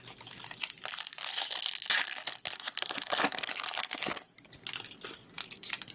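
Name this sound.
card pack wrapper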